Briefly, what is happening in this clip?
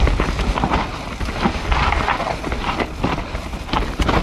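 Mountain bike rolling fast over loose dirt and stones: tyres crunching, with many small clicks and knocks from the bike rattling. Wind buffets the helmet-mounted camera's microphone as a low rumble throughout.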